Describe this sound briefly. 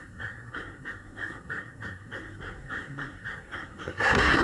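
Backyard ride-on miniature train running on its track.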